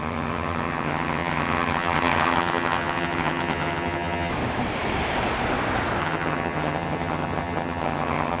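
Three Class 37 diesel locomotives with English Electric V12 engines passing close while hauling a loaded coal train, their engines running steadily and growing louder to a peak about three and a half to five and a half seconds in, then easing as the coal hoppers roll by.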